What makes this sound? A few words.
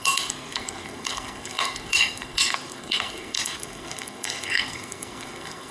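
spoon and bowl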